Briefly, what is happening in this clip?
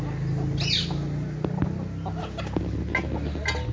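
A flock of hens and roosters clucking while they peck at scattered rice on bare dirt.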